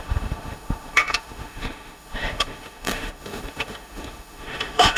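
Gear being handled at a backpack: rustling and scattered light clinks and knocks. A single sharp clack near the end is the loudest sound.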